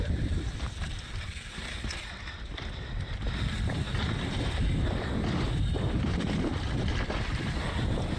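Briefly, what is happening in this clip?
Downhill mountain bike ridden fast on a dirt trail: wind buffeting the microphone over the continual rattle and knocks of the bike and its tyres on the ground.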